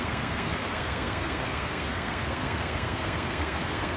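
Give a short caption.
Waterfall rushing over rock.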